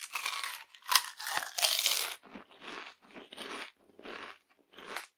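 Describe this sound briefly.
Crunchy potato chips being eaten, in two rounds.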